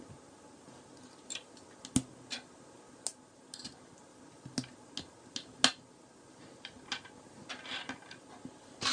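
K'NEX plastic rods and connectors clicking as they are handled and snapped together: a few dozen faint, sharp clicks at irregular spacing, with a short rustling scrape near the end as parts are slid across the table.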